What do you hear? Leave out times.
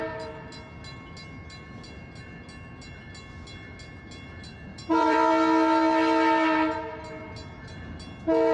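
Canadian Pacific freight locomotive's multi-note air horn sounding the grade-crossing signal: two long blasts, a short one.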